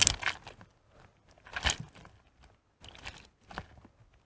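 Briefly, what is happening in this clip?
A soaked, mushy bar of soap squeezed and torn apart by hand, giving irregular wet crackling and squishing bursts.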